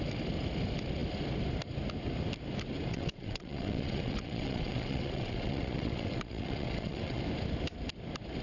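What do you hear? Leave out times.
Motorcycle riding at speed: engine and road noise buried under a heavy, uneven wind rumble on the bike-mounted action camera's microphone.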